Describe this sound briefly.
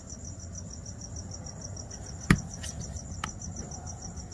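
Razor blade working through a plastic bumper cover, giving a few sharp clicks.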